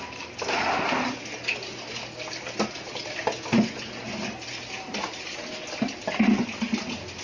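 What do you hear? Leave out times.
Dishes being hand-washed in a plastic basin of water: water sloshing and splashing.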